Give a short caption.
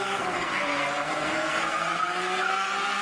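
A rear-wheel-drive BMW drifting in circles: its engine is held high in the revs, the pitch swinging up and down over and over, with the tyres squealing as they spin and slide.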